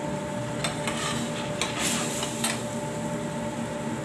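Metal spoon clinking and scraping against a steel frying pan as a sauce is stirred: about five sharp clinks in the first two to three seconds, over a steady background hum.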